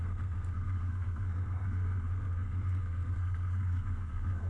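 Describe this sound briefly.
Outboard motor idling steadily: a constant low hum that neither rises nor falls.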